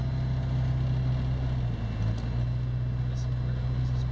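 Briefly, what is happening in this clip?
SportCruiser light aircraft's Rotax 912 engine and propeller running at low taxi power, heard from inside the cabin.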